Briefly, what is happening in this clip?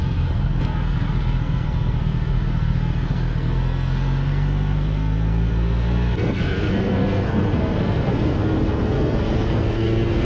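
Kawasaki Ninja ZX-10R inline-four, fitted with a full-system exhaust with the catalytic converter removed, heard while riding.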